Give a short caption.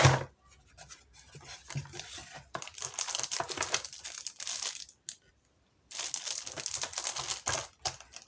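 Clear plastic wrapping and a cardboard box rustling and crinkling as hands unpack and handle the contents, in irregular bursts with brief pauses.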